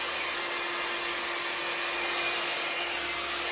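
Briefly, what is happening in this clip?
BaByliss AS962ROE rotating hot-air brush running.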